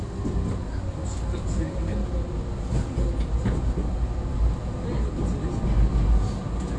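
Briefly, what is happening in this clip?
Inside the cabin of an electric commuter train.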